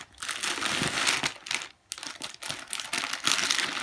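Clear polythene packaging crinkling as a folded suit is pulled out of its plastic bag, in two long stretches of rustling with a short pause about halfway.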